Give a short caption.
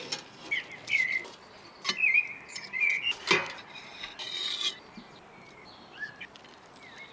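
An EraTec air fryer's touch panel beeping in a quick run of short beeps as it is pressed.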